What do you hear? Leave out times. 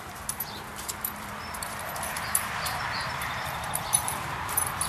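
Great Dane walking on grass with a wobbly, ataxic gait caused by spinal cord degeneration. Its metal collar tag gives irregular light clinks and its paws scuff the grass.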